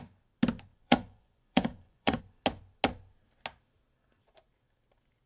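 About ten sharp plastic knocks in uneven groups over four seconds, then stopping: a small food-colouring bottle being banged against the rim of a plastic bowl because the dye won't come out.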